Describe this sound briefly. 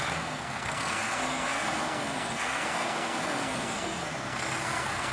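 The John Deere 5525's turbocharged four-cylinder diesel engine running.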